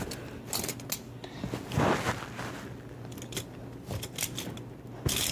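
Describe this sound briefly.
Handling noise close to the phone's microphone.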